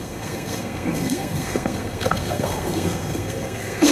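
Low background chatter of people in a room, with faint, indistinct voices.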